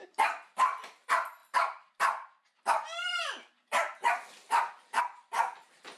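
A dog barking rapidly, about ten sharp barks at roughly two and a half a second. About two and a half seconds in there is one longer yelping call that rises and then falls in pitch.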